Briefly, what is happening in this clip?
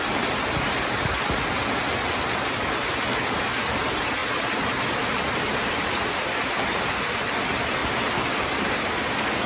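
Steady rainfall on trees and leaves: an even, unbroken hiss of drops that neither builds nor fades.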